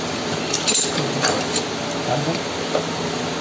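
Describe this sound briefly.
Metal clinking and knocking as a seed drill's forking pipe is fitted onto its metal main shaft.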